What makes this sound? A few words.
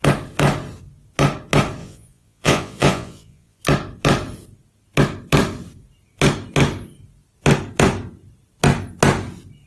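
metal tapping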